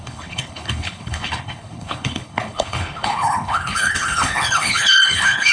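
Four-week-old Alaskan Klee Kai–Shiba Inu puppies squealing and whining: light scattered clicks at first, one sharp click a little past halfway, then a run of short, high squeaks that grows louder toward the end.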